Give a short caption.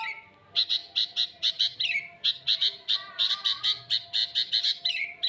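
Caged sooty-headed bulbul (kutilang) singing.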